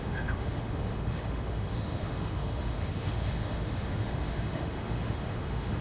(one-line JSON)
{"title": "大安公園, Taipei City - In the park", "date": "2015-06-18 17:18:00", "description": "In the park, Old people, Sweep the floor\nZoom H2n MS+XY", "latitude": "25.04", "longitude": "121.54", "altitude": "15", "timezone": "Asia/Taipei"}